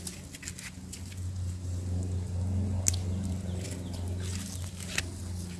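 Gloved hands rustling and crackling in mulch and soil while pulling weeds, in short scattered clicks. Under them runs a steady low motor hum that grows louder about a second in.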